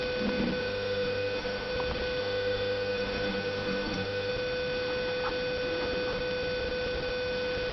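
A steady electrical whine: one mid-pitched tone with several fainter higher tones held level throughout.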